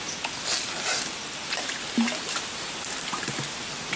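Scattered small sharp snaps and clicks from small fruits being plucked off a branch and eaten, over a soft steady background hiss.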